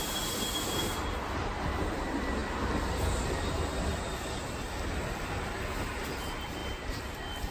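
A SkyTrain train running through the elevated station: a steady low rumble that swells about two and a half to three and a half seconds in and eases off near the end.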